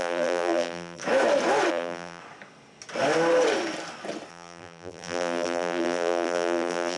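Handheld stick blender (immersion blender) switched on and off in four short bursts, whirring and wavering in pitch as it churns a container of water to rinse soap batter off its blades. The last burst is the longest, about two seconds.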